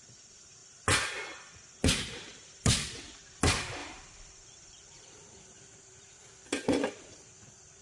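A hoe's blade chopping into the soil: four heavy strikes about a second apart, then two quick strikes near the end.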